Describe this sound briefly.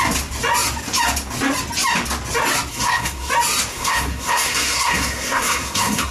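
Elliptical trainer in use.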